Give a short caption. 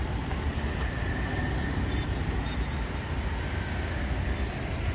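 Busy road traffic, mostly motorbikes and scooters.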